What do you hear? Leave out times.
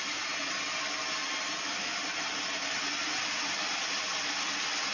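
Band sawmill running and sawing through a log: a steady, even noise with a faint motor hum beneath it.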